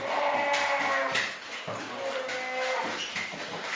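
Brown bear cubs calling, several drawn-out cries overlapping and following one after another.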